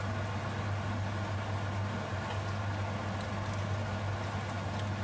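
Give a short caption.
Steady low machine hum of a running kitchen appliance, even and unchanging throughout.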